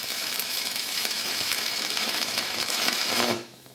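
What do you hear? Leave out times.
Stick-welding arc from a Vevor MIG 130 three-in-one welder running at about 90 amps.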